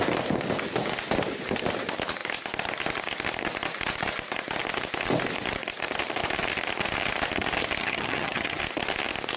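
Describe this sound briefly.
A mixed pile of Diwali firecrackers (bidi bombs, sutli bombs, mini bullet bombs, pop-up and bijli crackers) going off in a rapid, dense string of bangs and crackles.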